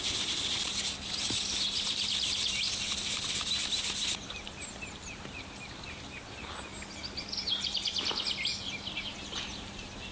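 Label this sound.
flour sieve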